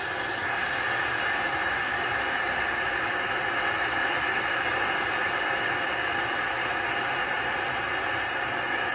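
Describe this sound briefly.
Miracle Fireworks Proud Peacock fountain firework spraying sparks with a steady loud hiss.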